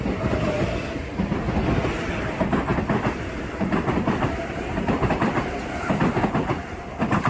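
Metro-North M8 electric multiple-unit train moving past, wheels clacking over rail joints in a rapid, irregular series of clicks. The noise drops off suddenly near the end as the last car clears.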